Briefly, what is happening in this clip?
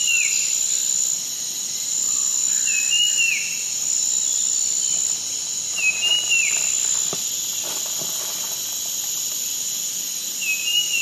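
A steady, high-pitched chorus of crickets trilling.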